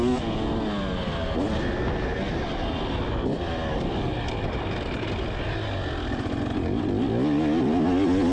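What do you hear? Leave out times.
KTM 300 SX two-stroke single-cylinder dirt bike engine under hard riding, its pitch rising again and again as it accelerates and dropping back between pulls.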